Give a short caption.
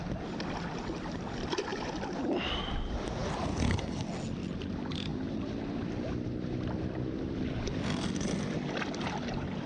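Small lake waves lapping and sloshing against a camera held at the water's surface, with wind on the microphone.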